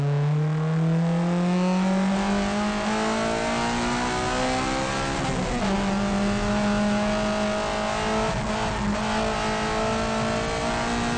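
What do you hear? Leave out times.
Honda Civic Si's 2.0-litre K20 naturally aspirated four-cylinder VTEC engine under hard acceleration.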